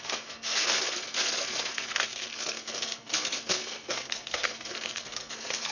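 Extra-wide heavy-duty aluminium foil crinkling and crackling as hands press and crimp it down around the rim of a stainless steel roasting pan, a dense run of crackles.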